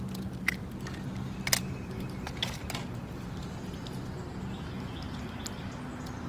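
Fishing rod and reel being handled: a few scattered sharp clicks and taps over a low steady hum.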